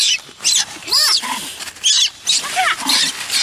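Macaque screaming in short, shrill, repeated cries, about two a second.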